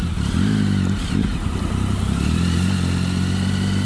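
2008 Triumph Speed Triple's 1050 cc three-cylinder engine running under way at a steady low cruise; the engine note wavers briefly about a second in, then holds steady.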